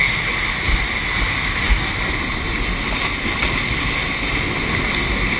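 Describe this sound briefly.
Steady rush and splash of water streaming past the hulls of a Hobie 21SE catamaran sailing at speed.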